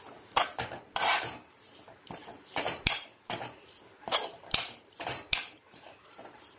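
A metal spatula stirring drumstick leaves and grated coconut in a metal pan. It scrapes and clinks against the pan at irregular intervals, with a few sharper knocks about midway.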